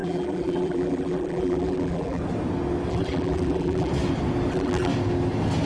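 JR 115-series electric train pulling out of a station, its running noise steady with a hum. From about two and a half seconds in, the wheels click on the track as the cars pass.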